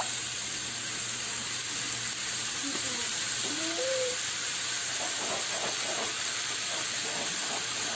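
Steady sizzle of chicken pieces, bacon and green beans frying in oil in a pan.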